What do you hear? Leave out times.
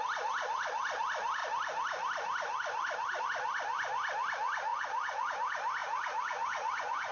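Emergency vehicle sirens.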